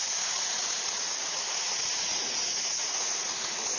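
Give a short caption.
Pneumatic cartridge spray gun spraying sprayable seam sealer onto a car body panel: a steady, loud hiss of compressed air atomising the sealer.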